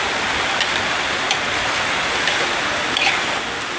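Chicken and mixed vegetables sizzling steadily in a hot wok as they are stir-fried in a little liquid, with a few light scrapes and taps of the spatula against the pan.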